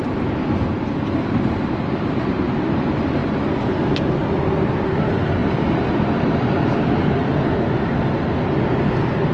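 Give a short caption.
Steady road and wind noise inside the cabin of a Tesla Model X cruising at motorway speed: tyre noise and wind rush with no engine note, since the car is electric.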